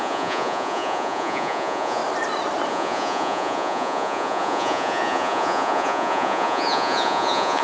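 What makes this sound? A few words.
birds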